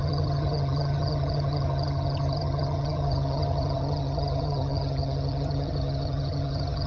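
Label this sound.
ambient hum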